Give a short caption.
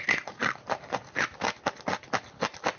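Crunching and chewing of big bites of chalk coated in clay paste with chocolate pieces, a dense run of sharp crackles and crunches close to the microphone.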